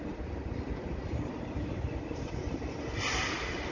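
Double-stack container freight train passing close by, its well cars rumbling steadily over the rails as the mid-train distributed-power diesel locomotive draws near. A brief high-pitched noise comes about three seconds in.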